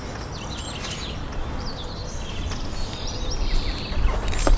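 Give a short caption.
Large kitchen knife cutting and scraping through a whole salmon on plastic sheeting: scattered clicks and taps.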